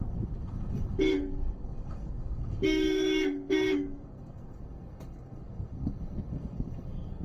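Vehicle horn honking three times: a short honk, then a longer one, then another short one in quick succession. Under it runs a steady low rumble of road and wind noise from a moving vehicle.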